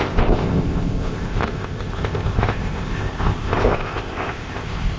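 NS Bikes RAG+ 2 gravel bike, loaded with bikepacking bags, riding over a rough dirt and stone track: tyres crunching and the bike rattling, with frequent short knocks, the loudest about four seconds in, over a steady low hum.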